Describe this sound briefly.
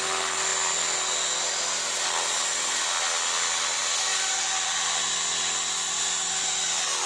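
Align T-Rex 550 electric radio-controlled helicopter flying, with a steady high motor whine and rotor buzz.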